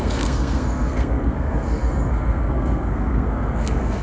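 Caledonian MacBrayne car ferry's engines giving a low, steady drone as the ship passes close by.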